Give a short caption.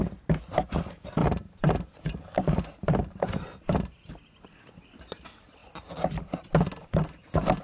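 Cleaver chopping limes on a wooden chopping block.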